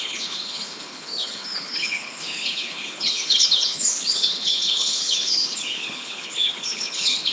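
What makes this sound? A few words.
birds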